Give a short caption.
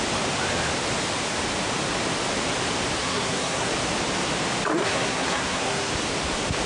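Steady rush of flowing creek water.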